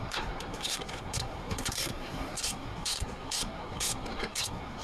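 Hand ratchet wrench worked back and forth, a short rattle of ratchet clicks about twice a second, as a wheel's lug bolt is unscrewed from the hub.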